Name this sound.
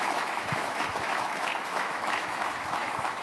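audience applause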